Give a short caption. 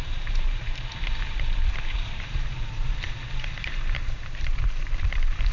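Wind buffeting a helmet-mounted camera's microphone as a mountain bike runs fast down a dirt and gravel trail, with tyre noise and rattles over the bumps.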